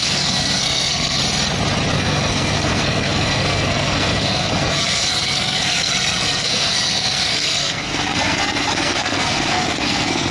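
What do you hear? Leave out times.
Homemade circular sawmill running.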